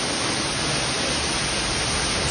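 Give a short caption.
Underground waterfall in a cave: water falling steadily down a rock face and splashing below, a constant unbroken rushing.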